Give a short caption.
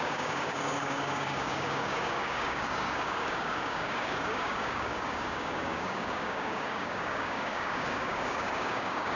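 Steady road traffic noise from cars passing on the street.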